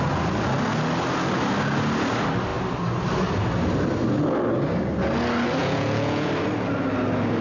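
Several sports car engines running and revving together in a road tunnel, with the pitch rising twice as cars accelerate and then easing off.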